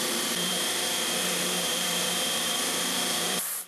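Fadal CNC milling machine running an engraving cut with its spindle turning a small end mill into a metal rod held on a fourth-axis rotary table: steady machine noise with a constant high tone. The sound cuts out abruptly about three and a half seconds in and fades back up.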